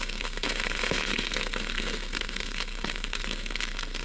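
Crackling static: irregular sharp clicks and pops, a few of them louder, over a faint hiss and a steady low hum.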